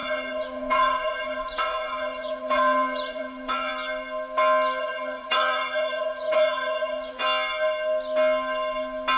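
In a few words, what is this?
church bell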